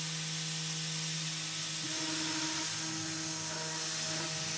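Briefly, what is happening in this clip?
Tormach 440 CNC mill with its coolant nozzle hissing steadily.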